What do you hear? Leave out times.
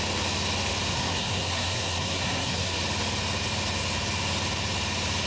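Steady, even roar of a glass furnace and its blower, with a low hum underneath that never changes.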